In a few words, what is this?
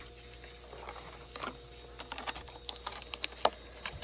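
tapping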